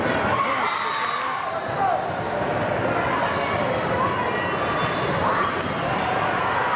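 Indoor volleyball rally in a large echoing gym: a steady mix of player and spectator voices, sneakers squeaking on the hardwood floor, and the sharp smack of the ball being hit and landing.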